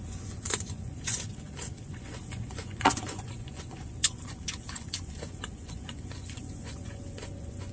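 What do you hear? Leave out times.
Close-up chewing of crispy fried chicken wings: crunching and wet lip smacking, heard as many short sharp crackles and smacks.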